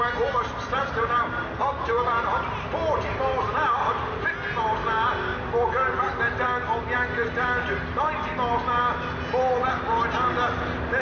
Castle Donington, UK - British Motorcycle Grand Prix 2002 ... 500cc ...
500 cc motorcycle race ... part one ... Starkeys ... Donington Park ... the race and all associated noise ... Sony ECM 959 one point stereo mic to Sony Minidick
Derby, UK, July 2002